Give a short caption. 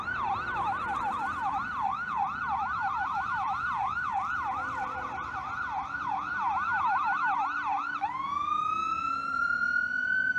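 Emergency vehicle sirens on a fire engine and ambulance responding to a call.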